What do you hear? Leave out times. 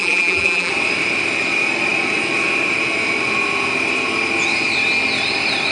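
2400 mm stretch film production line and winder running: a steady mechanical din with a constant high whine.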